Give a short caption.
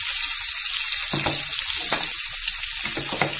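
Stuffed small brinjals sizzling as they fry in a metal kadhai, with a spoon now and then scraping and clicking against the pan as they are stirred.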